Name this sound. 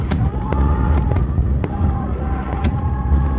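fireworks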